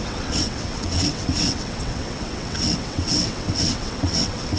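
Pencil scratching on paper in short sketching strokes, about eight light strokes at an irregular pace as a rounded outline is drawn.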